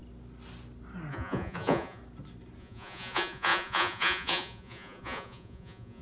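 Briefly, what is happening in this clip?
A chisel paring inside a wooden mortise, with a few light clicks and scrapes.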